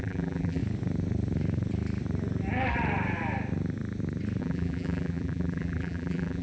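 Steady, rough purring close to the microphone, with one short meow-like cry about two and a half seconds in.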